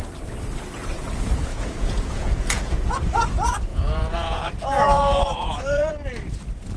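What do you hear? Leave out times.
Wind buffeting the microphone.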